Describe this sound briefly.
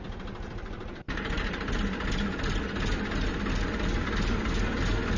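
Steady, fast-pulsing engine-like running sound.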